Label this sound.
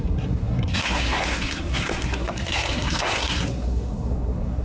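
fish splash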